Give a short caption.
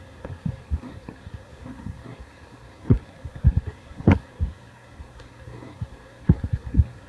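Scattered soft thumps and clicks over a faint steady hum.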